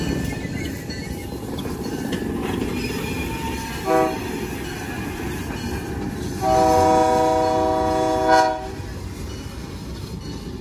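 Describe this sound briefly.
Florida Central Railroad EMD GP9RM diesel locomotive 7063 sounding its multi-chime horn in the grade-crossing pattern: long, long, short, long. Under the horn.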